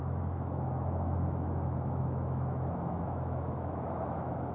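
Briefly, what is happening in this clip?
Freight train of coal cars rolling past, a steady noise of steel wheels on the rails.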